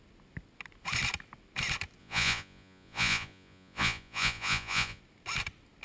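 Airsoft rifle firing about ten single shots at an uneven pace, one to three a second, each a short sharp snap.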